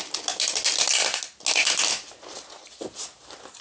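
A deck of tarot cards being shuffled by hand, with a rapid rattle of card edges in two bursts over the first two seconds, then a few lighter flicks.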